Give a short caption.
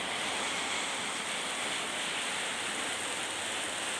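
Heavy rain pouring down onto a flooded street, a dense, steady hiss.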